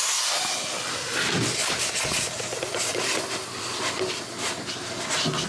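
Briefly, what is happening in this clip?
Handheld steam cleaner spraying steam under a car's chassis.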